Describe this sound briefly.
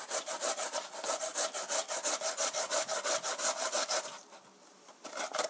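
A raw carrot being grated on a handheld kitchen grater.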